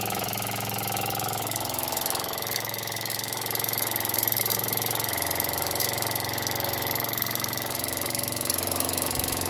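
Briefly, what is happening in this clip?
Wilesco toy steam engine running from cold, its flywheel spinning steadily, with ticking and clattering and the spitting and sputtering of steam and condensate typical of a cold start.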